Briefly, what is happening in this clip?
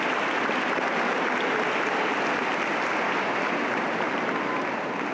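Crowd applauding.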